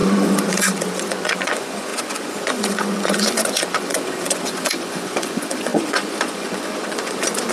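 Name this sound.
hand tools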